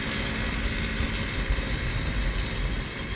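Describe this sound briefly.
Motorcycle engine running while riding, heard from the handlebars with wind rushing over the microphone; the engine note climbs in pitch several times as it speeds up.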